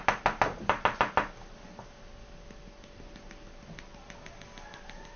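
Rapid light tapping on a framed glass panel by hand and a glitter tube, about seven taps a second. It stops about a second in, leaving a few faint ticks.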